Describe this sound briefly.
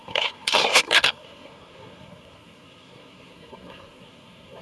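Paddling in a kayak on a gently flowing river: a steady wash of moving water with small paddle splashes and drips.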